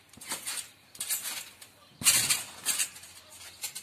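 Someone bouncing on a trampoline mat: a series of short thuds and rustling hits, with the loudest landing about two seconds in.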